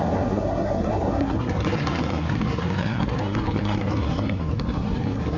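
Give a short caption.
Gyroplane in flight: its engine drones steadily at a constant pitch, and several times wind rushing over the microphone drowns it out.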